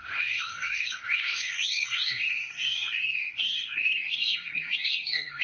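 Chinese hwamei (Garrulax canorus) singing a rapid, unbroken run of loud, varied whistled phrases that rise and fall in pitch, with a few sharp clicks among them.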